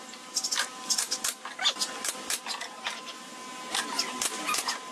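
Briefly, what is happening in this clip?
Hammer striking nails into wooden pallet slats in irregular runs of sharp knocks, with a faint steady hum underneath.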